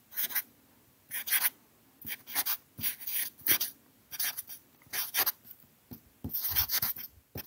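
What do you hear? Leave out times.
Drawing on paper.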